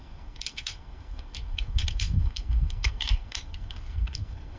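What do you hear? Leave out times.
Camping gear being handled at a tent.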